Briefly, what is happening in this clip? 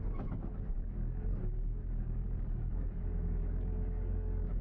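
New Holland B95B backhoe loader's diesel engine running steadily under load, with a steady whine over it and a few knocks as the machine works.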